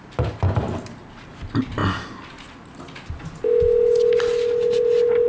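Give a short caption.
Telephone ringback tone on an outgoing call.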